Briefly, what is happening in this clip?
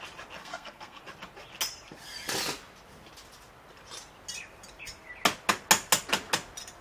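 Hammer blows on metal roofing: quiet for the first part.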